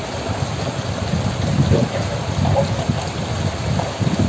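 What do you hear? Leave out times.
Steady rain falling in a dense, even hiss.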